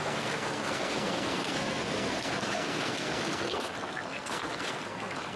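Swimming-pool water splashing and churning as a swimmer thrashes at the surface, with sharper splashes from about two seconds in.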